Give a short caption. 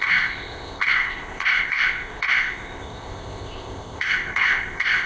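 Hen-turkey calling on a hand-held friction turkey call, worked in sharp, irregular cuts to provoke a gobbler into answering.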